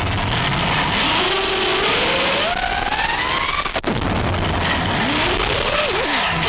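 FPV freestyle quadcopter's brushless motors whining, their pitch rising and falling as the throttle changes through the manoeuvres.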